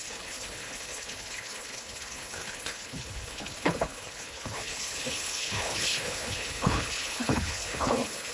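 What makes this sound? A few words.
stick blender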